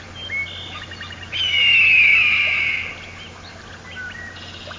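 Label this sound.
bird of prey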